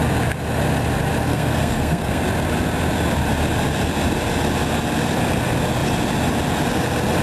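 McNeilus front-loader garbage truck's diesel engine running steadily while its hydraulic front arms lift a loaded container up over the cab, with a brief clunk about one and a half seconds in.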